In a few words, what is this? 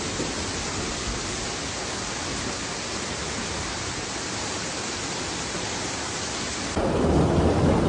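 floodwater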